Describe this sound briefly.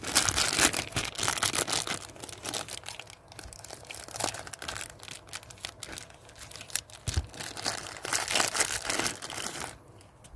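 Clear plastic packaging crinkling and rustling as it is handled and torn open.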